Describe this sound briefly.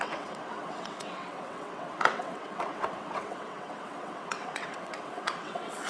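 Clear plastic blister packaging being handled and rubbed on a table.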